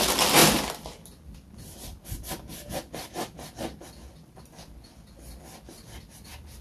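Knife sawing back and forth through soft bread buns as they are halved, in faint quick strokes, with a louder rustle in the first second.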